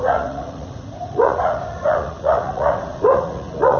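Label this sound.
dog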